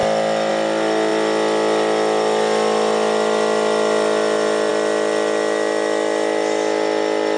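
12-volt cigarette-lighter air compressor running steadily, inflating a trailer tire that is leaking at its Flex Seal patch.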